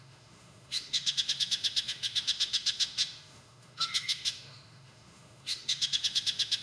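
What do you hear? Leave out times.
Little spiderhunter singing.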